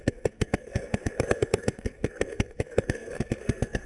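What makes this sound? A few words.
paintball gun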